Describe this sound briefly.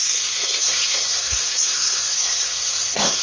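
Pork pieces sizzling in a hot wok as soy sauce is poured in.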